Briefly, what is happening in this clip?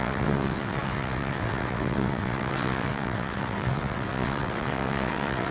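Magaldi Superbelt steel-pan conveyor running, carrying rough metal castings: a steady mechanical noise with a low hum and a few faint knocks.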